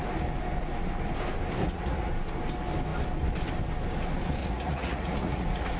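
EN81 electric train running on the track, heard from on board: a steady rumble of wheels on rail with a steady whine and scattered clicks, passing close alongside a line of open freight wagons.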